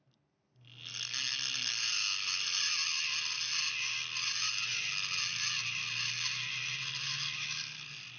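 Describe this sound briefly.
Hand-held pencil grinder with an egg-shaped bit, run at low speed, cutting into the aluminium valve bowl of a Suzuki F6A DOHC turbo cylinder head.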